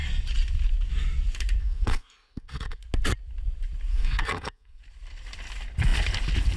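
Handling noise of a body-worn action camera rubbing and bumping against clothing: low rumbling and scraping, with a very loud sharp knock about one and a half seconds in and smaller knocks about three and four seconds in, then rustling that builds near the end.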